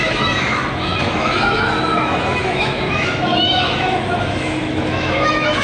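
Several voices, children's among them, chattering and calling at once over a steady low hum.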